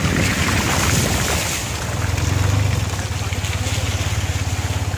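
Car tyres splashing through shallow water running across a road for about two seconds. The vehicle then runs on with a low, steady rumble.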